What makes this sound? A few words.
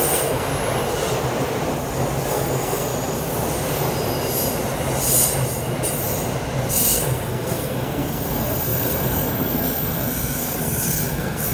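train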